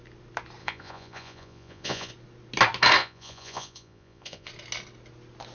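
Small metal paper clips clinking as a few are picked out, a series of light clicks and clinks with the loudest about three seconds in.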